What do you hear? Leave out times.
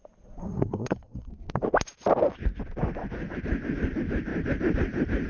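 Muffled water sloshing and rumbling with scattered knocks, picked up by a camera held in the water.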